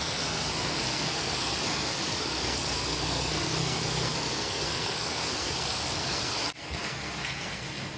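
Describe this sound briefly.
Heavy rain falling steadily on leaves and grass, a dense, even hiss.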